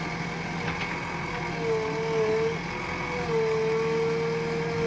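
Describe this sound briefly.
JCB 3DX backhoe loader's diesel engine running steadily while the loader works wet mud, with a whine that cuts in and out over and over and a few sharp knocks.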